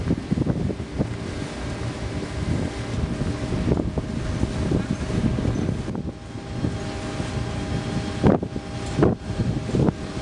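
Warship's engines and machinery running with a steady low rumble and hum, with wind buffeting the microphone. A few sharp knocks come in the last few seconds.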